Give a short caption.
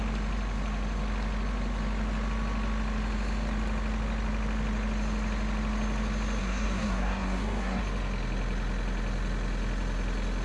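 Engine running steadily at idle.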